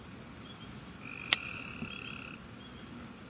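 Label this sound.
frog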